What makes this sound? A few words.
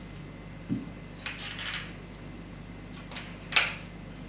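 tripod legs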